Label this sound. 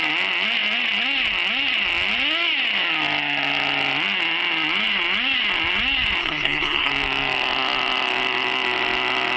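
nitro RC engine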